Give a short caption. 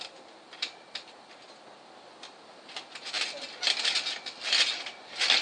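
Children jumping on a trampoline.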